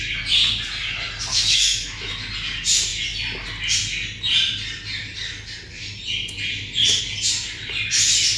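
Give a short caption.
Small birds chirping and calling busily in quick, overlapping short calls, with a low steady hum underneath.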